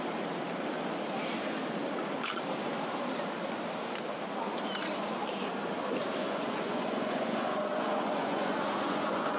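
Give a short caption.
Outdoor ambience.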